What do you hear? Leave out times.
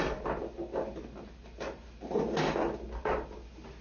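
Hard plastic parts of a Roomba S9 self-emptying base being handled and pressed into place by hand: irregular clicks, knocks and scrapes.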